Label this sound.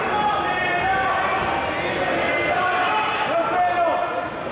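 whistle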